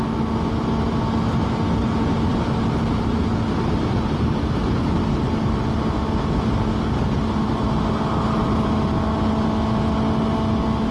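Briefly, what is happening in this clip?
Suzuki GSX-S750's inline-four engine running at a steady cruising speed, its note holding the same pitch throughout, under heavy road and wind noise.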